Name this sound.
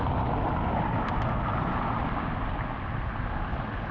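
bicycle ride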